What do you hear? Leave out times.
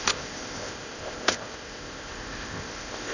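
Parang (machete) blade chopping into the husk of a green coconut to open it: six sharp chops at irregular spacing.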